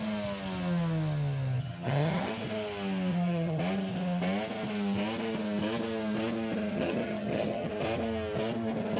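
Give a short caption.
Car engines revving hard.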